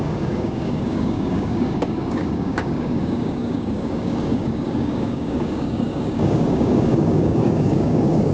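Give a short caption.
Steady airliner cabin drone of an Airbus A350-900 in flight, heard from the lavatory.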